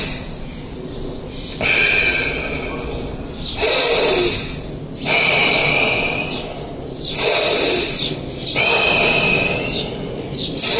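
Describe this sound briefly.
A person breathing forcefully in a breathing exercise.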